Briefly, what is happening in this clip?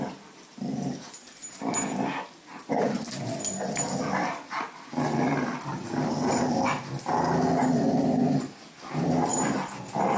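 Dogs growling in play while tugging on a rope toy.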